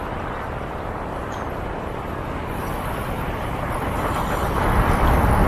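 Steady rush of wind and traffic noise heard while riding a bicycle, growing louder about four seconds in, with one short click near the end.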